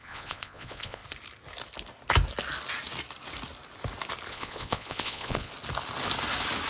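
Plastic wrapping being pulled off a cardboard box, crinkling and crackling in irregular bursts. There is one louder knock about two and a half seconds in, and the rustling thickens near the end.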